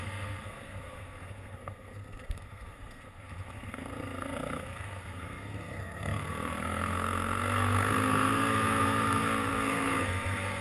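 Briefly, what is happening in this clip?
Off-road vehicle engine revving up and down as it is ridden along a dirt trail.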